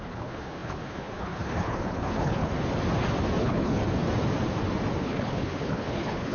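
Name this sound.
ocean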